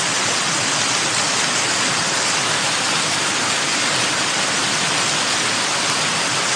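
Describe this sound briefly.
Water falling in many thin streams and drips down a mossy rock face, a curtain-like waterfall splashing steadily with an even, hissing spatter.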